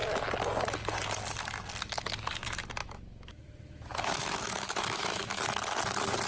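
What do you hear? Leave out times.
Car tyre rolling over hollow plastic-cup toys, a long crackling crunch of splitting plastic in three stretches with short pauses, over a low steady hum.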